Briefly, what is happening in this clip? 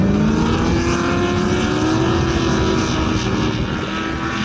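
Drift cars on track: engines revving up and down in repeated quick swings.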